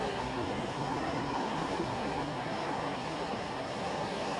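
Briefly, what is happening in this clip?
Ocean surf washing and breaking around the legs of someone wading, with wind buffeting the microphone.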